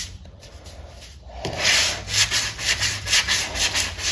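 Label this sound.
sanding block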